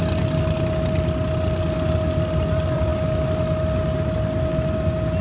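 Diesel engine of an abra water taxi running steadily under way, a deep rumble with a steady whine held on top.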